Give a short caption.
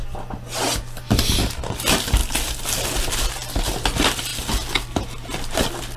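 Plastic shrink wrap being slit and torn off a sealed 2016 Bowman Chrome trading card box, crinkling and tearing in irregular short bursts, with a few dull knocks as the cardboard box is handled.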